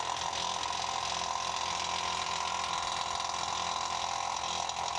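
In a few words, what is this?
impact wrench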